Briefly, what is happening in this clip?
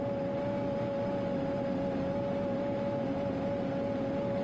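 Cat 140G motor grader's six-cylinder diesel engine running steadily under load as the grader drives along a dirt road, with a steady high whine over the engine's rumble.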